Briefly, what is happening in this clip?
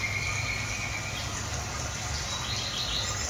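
Small songbirds chirping and calling at intervals.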